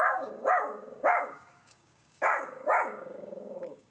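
Small pekingese–chihuahua mix dog barking in alert, watchdog fashion: about four barks, a short pause, then two more, the last one drawn out.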